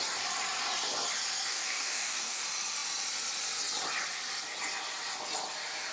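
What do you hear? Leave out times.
CNC plasma cutter on a burn table cutting 10-gauge aluminum sheet: a loud, steady hiss.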